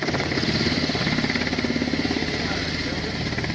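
UH-60 Black Hawk helicopter flying low, its main rotor beating in a loud, rapid pulse over a steady whine from its turboshaft engines.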